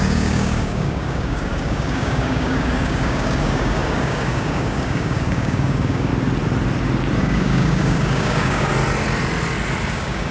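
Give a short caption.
Motor traffic running along the road, with steady engine and tyre noise.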